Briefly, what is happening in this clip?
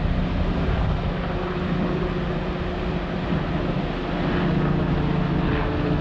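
Viking Line cruise ferry Cinderella passing close by, its engines giving a steady low drone.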